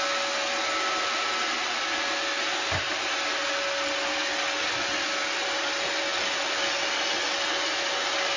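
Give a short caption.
iRobot Roomba 577 robot vacuum running: a steady whirring hiss with a constant whine, and a few light knocks.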